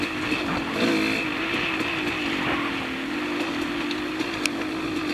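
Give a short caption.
Dirt bike engine running under way on a rough trail, its pitch rising and falling as the throttle opens and closes.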